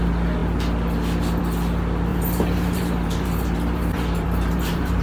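Steady low machine hum with a few faint clicks, no speech.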